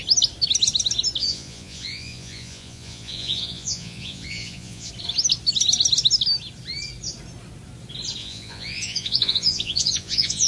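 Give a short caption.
European goldfinch singing.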